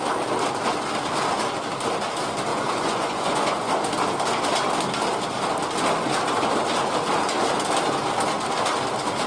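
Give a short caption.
Heavy rain coming down steadily, a continuous hiss thick with the patter of drops.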